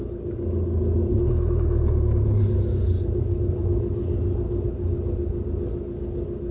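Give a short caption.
Low, steady rumble of a car's engine and cabin as it idles and creeps forward in slow traffic, swelling louder a couple of times as it pulls ahead.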